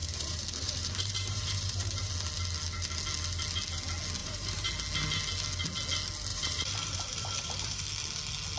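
Stick welding on a steel truck front axle: the electrode's arc gives a steady, even crackle. A steady low hum runs underneath.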